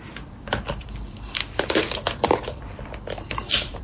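Scattered sharp clicks and taps of small objects being handled on a desk. Two louder clicks come about two seconds in and near the end.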